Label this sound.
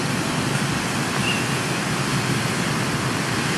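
outdoor ambience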